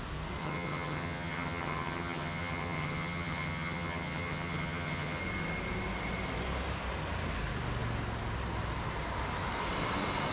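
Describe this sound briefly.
City street traffic: a steady rumble of cars and buses going by, with a faint high whine over it for much of the time.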